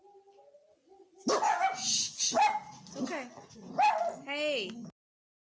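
Dogs barking loudly: a faint whine, then from about a second and a half in a run of sharp barks and yelps that breaks off abruptly near the end.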